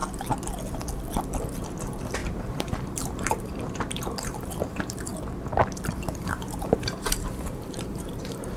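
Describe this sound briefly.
Close-miked chewing and mouth sounds of someone eating altang, a spicy fish-roe soup with tofu: irregular wet smacks and clicks throughout.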